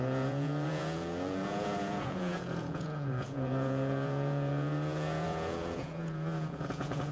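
Turbocharged Ford Focus ST's 2.0-litre four-cylinder engine under hard acceleration, heard from inside the cabin. The note climbs in pitch and drops back at each upshift, several times over.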